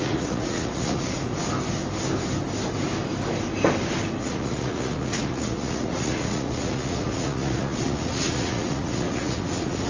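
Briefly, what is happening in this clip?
Hands rubbing and kneading an oiled lower leg in a massage: faint, steady rubbing of palms on skin, with a few soft knocks.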